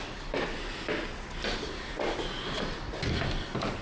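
Footsteps on a concrete parking-garage stair landing, an even walking pace of about two steps a second, with a slightly heavier step about three seconds in.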